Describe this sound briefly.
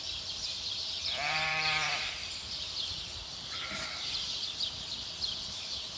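Sheep bleating in a lambing barn.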